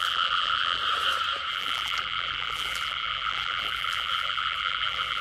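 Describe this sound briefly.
Dense chorus of many frogs calling at once in a flooded paddy field: a continuous, even mass of croaking with no single caller standing out.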